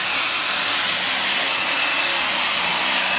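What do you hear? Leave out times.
Unlimited super stock pulling tractor's engine running flat out under full load as it drags the sled, a loud steady racket with a wavering engine note and a thin steady high whine over it.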